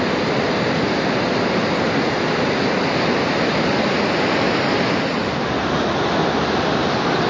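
Ocean surf breaking on a rocky shore: a steady rush of waves and foaming white water.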